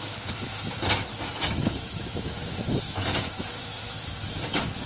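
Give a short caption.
SANY hydraulic crawler excavator's diesel engine running steadily under load while the bucket digs and scrapes soil, with sharp clanks and knocks from the bucket and boom at irregular intervals.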